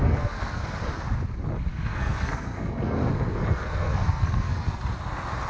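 Wind rumbling on the microphone of a camera worn by a skier running fast downhill, with the hiss and scrape of skis on hard-packed snow.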